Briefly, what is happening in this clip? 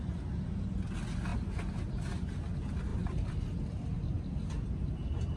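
Steady low rumble of road traffic.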